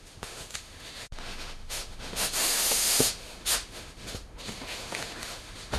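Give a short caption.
Plastic packaging crinkling and the stiff fabric sides of a white IKEA storage box, held in shape by plastic sheets, rustling as it is unwrapped, opened out and handled.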